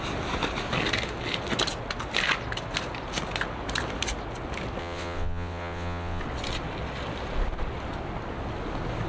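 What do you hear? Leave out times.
Strong wind buffeting the microphone as a steady low rumble.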